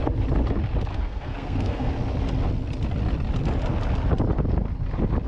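Wind buffeting a GoPro's microphone during a fast mountain-bike descent, with the bike rattling and knocking over a rough trail.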